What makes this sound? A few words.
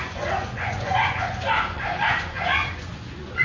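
dog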